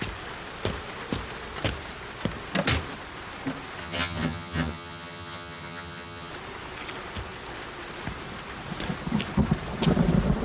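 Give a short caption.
Steady heavy rain with scattered drips and splashes.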